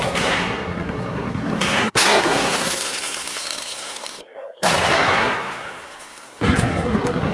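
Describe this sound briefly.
Gunfire: loud single shots and short bursts of automatic fire at irregular intervals, each with an echoing tail.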